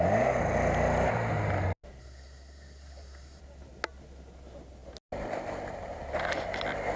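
Off-road 4x4 engines in three short cuts: first a Daihatsu Feroza's engine revving up, then a much quieter low steady rumble with a single sharp click, then a Lada Niva's engine pulling through snow, rising in level toward the end.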